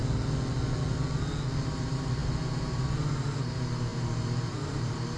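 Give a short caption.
Syma X8W quadcopter's brushed motors and propellers whirring in flight, picked up by a keychain camera mounted on the drone. A steady low hum, with a higher whir whose pitch wavers up and down as the throttle changes.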